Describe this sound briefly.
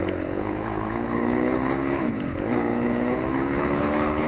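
Kawasaki KX250F's single-cylinder four-stroke engine being ridden on a dirt trail, its note rising and falling as the throttle is opened and closed.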